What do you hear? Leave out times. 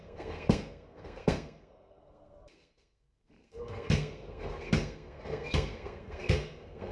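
Homemade cam-driven power hammer running.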